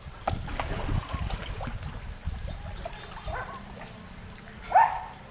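River water lapping and trickling around people wading and diving, with a few faint quick high chirps and one short, loud high-pitched call about five seconds in.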